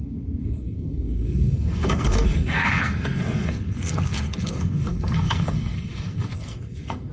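A front door being unlatched and opened a crack: a few clicks and a knock about two seconds in, over a steady low rumble.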